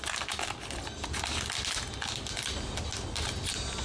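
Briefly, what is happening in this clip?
Foil wrapper of a Pokémon trading-card booster pack crinkling and crackling as hands tear it open and pull it apart, a dense, irregular run of sharp crackles.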